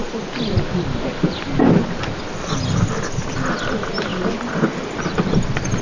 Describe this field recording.
walk through the village with binaural microphones, from time to time manipulating objects. recorded together with Ginte Zulyte. Elke wearing in ear microphones, Ginte listening through headphones.